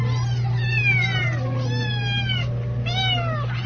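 Several hungry cats meowing over one another, their calls overlapping almost without pause as they beg for food. A steady low hum runs underneath.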